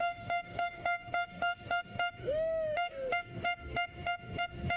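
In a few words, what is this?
horn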